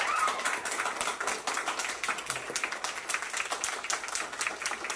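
A small audience of about twenty people clapping together. It starts all at once and keeps up steadily.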